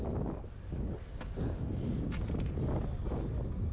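Wind buffeting a body-worn camera's microphone: a steady low rumble, with two light clicks in the middle.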